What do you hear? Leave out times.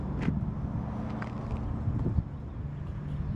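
Scag V-Ride stand-on mower's engine running steadily.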